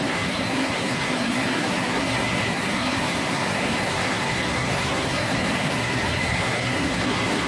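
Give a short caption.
Automatic car wash gantry's Turbo Dry blowers running.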